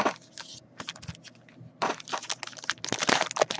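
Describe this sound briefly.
Foil trading-card pack wrappers crinkling and crackling in the hands, in irregular bursts with short pauses between.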